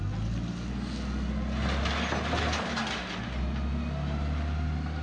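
A vehicle engine running close by: a steady low hum whose pitch shifts slightly about three seconds in, with a burst of rattling noise around two seconds in.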